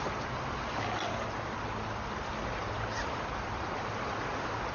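Glass bottles in a carried bag knocking together in one sharp clink about a second in, with a fainter tick later, over a steady outdoor hiss.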